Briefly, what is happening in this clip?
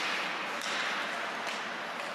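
Ice hockey skates scraping and carving on the ice.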